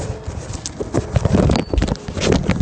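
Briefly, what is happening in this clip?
Footsteps on wet ground.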